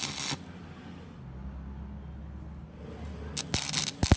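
Electric arc welding on a generator crankshaft: the arc crackles loudly and stops about half a second in. A steady low hum follows, then the arc crackles again, with a few sharp snaps, for about a second near the end.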